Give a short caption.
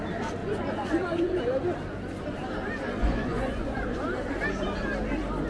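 Crowd chatter: many people talking at once, voices overlapping at a steady level.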